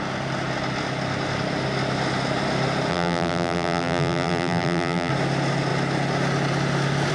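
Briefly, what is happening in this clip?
British Army Warrior tracked infantry fighting vehicle on the move, its V8 diesel engine running steadily under a dense rattle from the tracks on tarmac.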